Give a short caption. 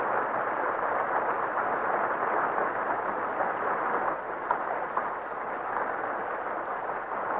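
Steady rush of river water pouring through a salmon counting weir.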